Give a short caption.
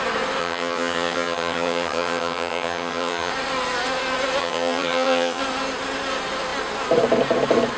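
Honeybees of a package colony buzzing steadily around an open top-bar hive and the comb held up close: a continuous, slightly wavering hum.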